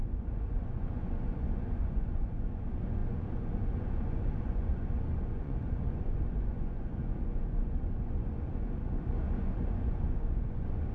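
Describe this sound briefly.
Car driving at road speed: a steady low rumble of tyres on pavement and engine noise.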